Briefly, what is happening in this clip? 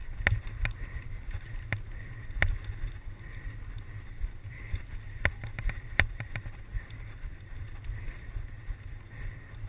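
A mountain bike rattling and knocking as it rides fast over a rough dirt trail, with a steady low rumble of wind and ground noise on the bike-mounted camera's microphone.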